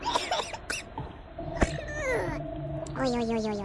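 A woman eating with her mouth full: wet chewing and mouth clicks, a sharp click a little under two seconds in, then two falling hums, the longer one near the end.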